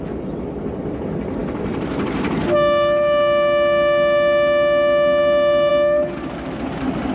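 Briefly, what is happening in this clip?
Hitachi-built PHA-20 diesel locomotive sounding its departure horn.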